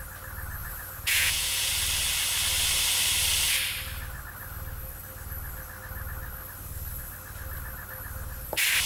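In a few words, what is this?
gas jet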